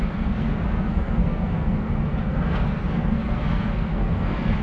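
Steady low rumble of a cruise ship under way, its engines and machinery heard from the open deck, with an even hiss over it.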